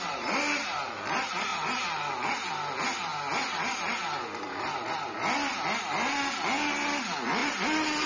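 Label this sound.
RC car engine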